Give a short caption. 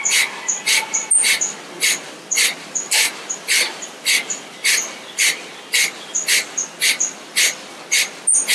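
Kapalabhati yoga breathing.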